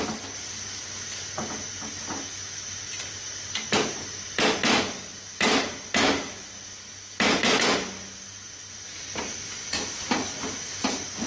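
Wooden masher pounding cooked chana dal and shredded chicken in a metal pot, knocking against the pot in irregular strokes. The knocks come thickest and loudest in the middle.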